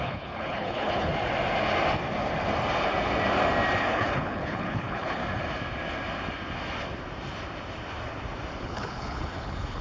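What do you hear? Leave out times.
Airbus A319 airliner's twin jet engines on final approach at landing power.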